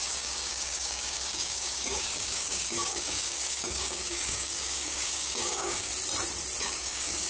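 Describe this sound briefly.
Onions and tomato pieces sizzling in hot oil in a metal kadai, a steady hiss.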